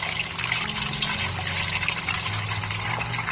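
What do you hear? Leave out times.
Water trickling and splashing steadily, with many small droplet splashes in it, as from a small fountain or running-water feature. Faint low sustained notes change pitch underneath.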